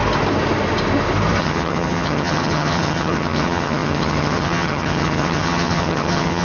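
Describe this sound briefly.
Mk1 Ford Escort driving, heard from inside the cabin: engine drone and road and tyre noise with body rattles. The engine note changes a few times along the way.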